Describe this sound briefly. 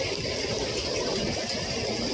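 Steady rushing wind noise buffeting the microphone of a handheld camera while the wearer moves through the air on a rope course.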